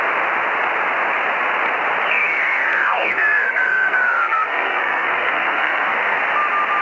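Shortwave radio receiver hiss, band noise squeezed into a narrow voice-width passband. About one and a half seconds in, two whistles fall in pitch as the tuning sweeps across signals, and near the end a steady tone keys on and off like Morse code.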